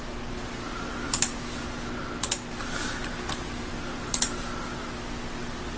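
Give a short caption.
Computer mouse clicking.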